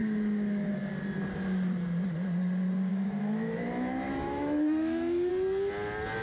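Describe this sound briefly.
Sport motorcycle engine heard from on board at speed over heavy wind rush.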